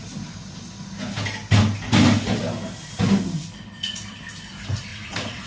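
Dishes and utensils being washed at a kitchen sink: water running from the tap, with a string of clattering knocks as pieces are handled, the loudest about two seconds in. A steady low hum runs underneath.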